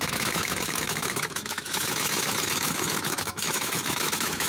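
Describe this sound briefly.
Dense, continuous crinkling and rustling from handling, made of many fine crackles.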